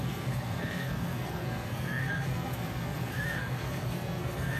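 Steady low mechanical hum of an indoor shooting range's machinery, with a faint high squeak repeating about every second and a quarter; no gunshots.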